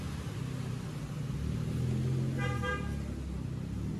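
Road traffic running steadily with engine rumble, and a vehicle horn giving a short toot about two and a half seconds in.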